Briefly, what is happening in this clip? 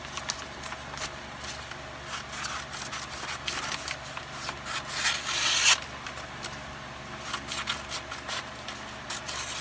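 Sheets of paper stickers being handled, lifted and slid over one another and across the desk: soft, irregular paper rustling and scraping with small ticks, swelling louder a few times.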